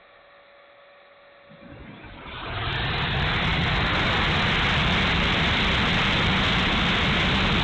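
Electric ducted fan of an E-flite F-16 70 mm model jet, recorded on board in flight. For the first two seconds it is quiet, with a faint steady whine. Then it spools up, and from about three seconds in a loud, steady rush of fan and airflow takes over.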